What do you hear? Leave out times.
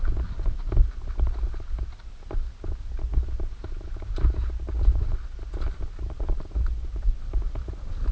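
Muffled sound of a mountain bike ridden over a rough, rocky dirt singletrack, heard through a defective GoPro microphone: a low wind rumble on the mic with frequent knocks and rattles from the bike over the ground.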